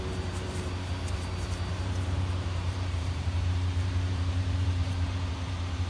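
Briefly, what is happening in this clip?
A steady low mechanical hum from a nearby machine, with a few fainter steady tones above it. Faint light ticks of twine being handled come early on.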